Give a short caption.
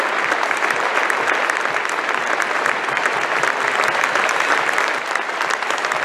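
A large football stadium crowd applauding steadily, with no break, for an award winner.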